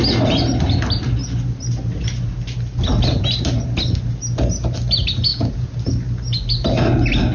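Canary nestlings cheeping: many short, high begging calls in quick succession, with rustling in the nest that grows louder about six and a half seconds in.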